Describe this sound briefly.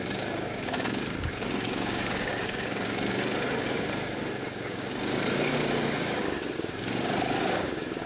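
Small go-kart engine running and revving while the live-axle kart spins donuts on pavement, with its tyres scrubbing and dragging.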